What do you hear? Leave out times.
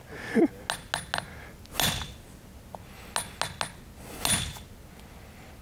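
Hammer striking a steel splitting chisel held on a stone paving cube: light, clinking metal-on-metal taps in small clusters of two or three. The blows are given without force, steadily working the stone along its grain towards a split.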